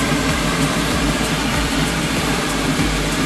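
Steady low mechanical hum with an even hiss over it.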